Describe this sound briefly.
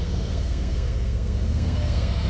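Harley-Davidson Ultra Limited's V-twin engine running at walking pace.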